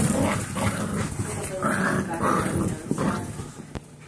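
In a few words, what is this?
puppy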